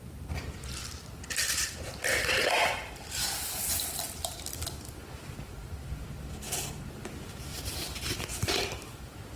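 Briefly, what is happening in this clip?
Small foam beads poured from containers into a dish of slime ingredients: crisp rustling, pattering pours in several spells, with sharp clicks and knocks of the containers.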